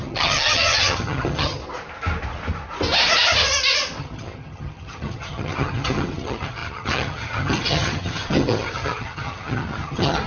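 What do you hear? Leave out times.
A dog throwing a play tantrum, vocalizing in repeated short bursts, with scattered knocks and scrambles of its paws on a hardwood floor.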